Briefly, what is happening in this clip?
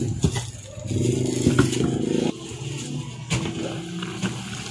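Broth boiling in a pan with a soft hiss, broken by a few sharp knocks.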